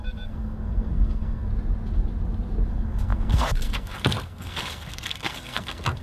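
Steady low rumble of a car's cabin while driving slowly down a rough track. Then, about three and a half seconds in, a string of knocks, clunks and rustles as shopping bags and items are lifted out of a hatchback's open boot.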